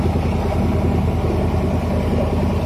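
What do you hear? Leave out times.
A boat's engine running steadily at cruising speed while the boat is under way.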